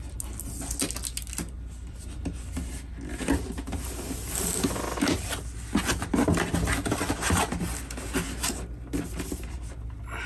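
Cardboard box being handled and opened: scattered taps, scrapes and rustles of the cardboard flaps and sleeve, busiest in the middle.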